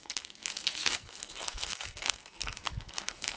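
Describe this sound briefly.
Foil wrapper of a Yu-Gi-Oh! booster pack crinkling and tearing as it is ripped open and the cards are pulled out.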